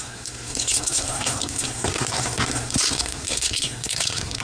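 Clothes on hangers being pushed aside along a closet rail: fabric rustling and crumpling, with scattered clicks and scrapes of hangers.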